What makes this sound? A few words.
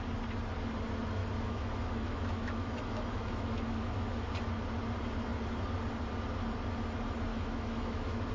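truck engine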